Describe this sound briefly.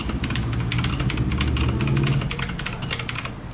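Typing on a Tecware Phantom RGB mechanical keyboard.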